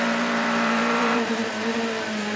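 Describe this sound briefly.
LMP2 prototype's 4.2-litre Gibson V8 heard from the cockpit at racing speed, its pitch stepping with quick gear changes.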